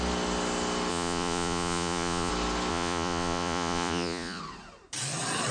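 Electric pressure washer's motor running with a steady hum, then dropping in pitch and winding down about four seconds in. Near the end it gives way abruptly to a hiss of water spray with a lower hum under it.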